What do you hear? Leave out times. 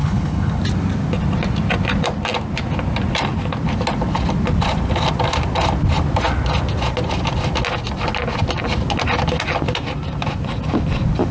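Irregular metallic clicks and clinks of a hand tool on a 13 mm bolt as it is fastened into the new electric fan's shroud, coming in clusters with short pauses between.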